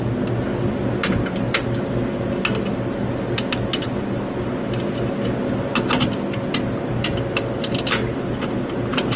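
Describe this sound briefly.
Irregular sharp metal clicks and taps of a hand wrench working on the power steering pump's bolts and fittings, over a steady low hum.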